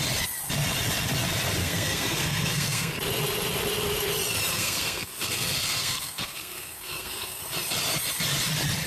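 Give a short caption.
Woodworking machinery running: a table saw running and cutting boards, its pitch wavering under load.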